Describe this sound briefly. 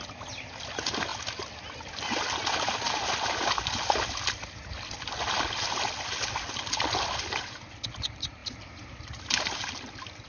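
Shallow muddy water splashing and sloshing in uneven bursts as bare hands grab at a thrashing catfish.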